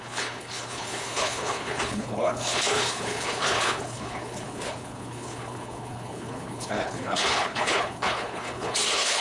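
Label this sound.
arc welder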